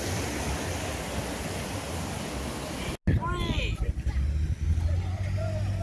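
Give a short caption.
Creek water rushing over rock rapids in a narrow channel.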